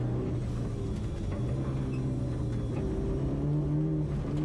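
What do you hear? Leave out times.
Mazda 323 GTR rally car's turbocharged four-cylinder engine heard from inside the cabin under hard driving on gravel. Its note climbs and drops in pitch several times as it revs and changes gear.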